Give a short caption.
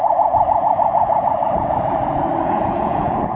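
Scania P400 fire engine's siren switching on suddenly and sounding continuously with a fast warble as the truck sets off on an emergency run, its diesel engine rumbling beneath.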